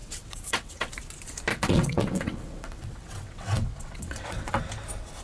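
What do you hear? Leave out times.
Hands handling a coiled mains cable and a computer power supply's case: rustling and scattered light clicks.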